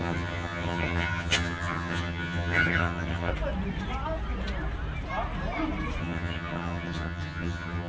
Tempelhofer Feld, Berlin, Deutschland - sounds from the field, heard in an entrance
at the buildings near Oderstraße, sounds from passers-by an the distant crowded field, heard in a small entrance
(SD702, Audio Technica BP4025)